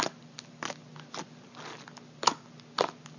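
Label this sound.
slime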